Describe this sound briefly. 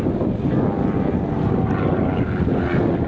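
An aerobatic biplane's piston engine and propeller droning overhead, with the engine note shifting up and down as it flies, over a steady low rumble.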